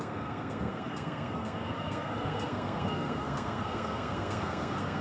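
Steady city traffic noise, a dense even rumble of passing vehicles, with a faint high beep repeating about twice a second.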